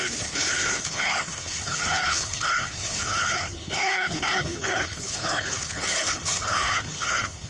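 Macaque calling in a rapid series of short, high, wavering squeals and screams, two or three a second, with a few brief pauses.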